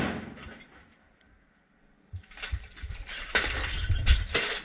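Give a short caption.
Gunfire and crashes inside a room: irregular bursts of sharp bangs with a short ringing tail, mixed with glass shattering and debris clattering.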